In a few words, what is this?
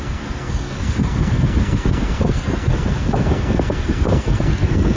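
microphone rustle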